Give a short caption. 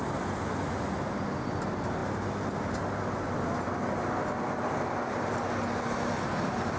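Steady city traffic noise.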